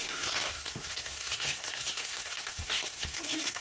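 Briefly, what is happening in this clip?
Chopped bacon sizzling and crackling as it fries to crisp in a wide pan, stirred with a spatula.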